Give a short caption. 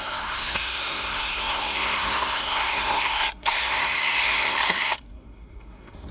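Cordless drill with a red bit boring a hole through the side of a plastic isolator enclosure for a cable gland.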